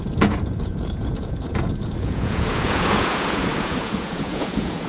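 Wind buffeting the microphone on a sailboat's deck, with a couple of light knocks. About halfway through it gives way to a steady rush of wind and choppy sea around the hull.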